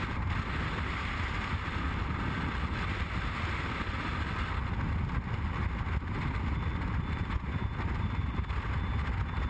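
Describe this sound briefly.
Freefall wind rushing over a helmet-mounted camera: a loud, steady roar of wind noise with a deep low rumble.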